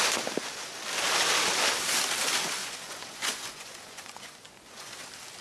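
A dry dead branch being pulled free of scrub and dragged: twigs snapping and crackling, with a long rustle of brittle branches scraping through dry undergrowth. There is a sharp snap at the start and another crack about three and a half seconds in.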